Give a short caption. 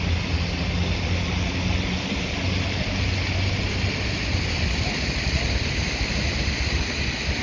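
Steady outdoor city ambience: a continuous low rumble with an even hiss above it, and no single sound standing out.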